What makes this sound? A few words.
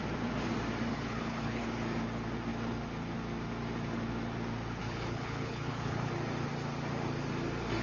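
snowblower engine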